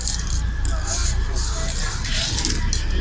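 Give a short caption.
Aerosol spray-paint cans being handled: rattling and clinking against one another, with short hisses of spray now and then.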